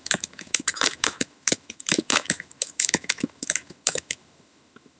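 Typing on a computer keyboard: a quick, irregular run of keystroke clicks that stops about four seconds in.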